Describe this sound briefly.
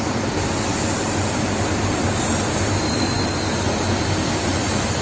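Steady outdoor rushing noise with no distinct event.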